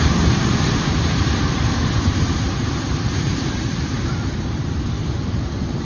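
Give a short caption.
Steady rumble of ocean surf breaking on a reef and wind buffeting the microphone.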